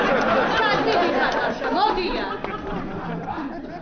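Overlapping voices: several people talking at once, with a few light clicks in the first second.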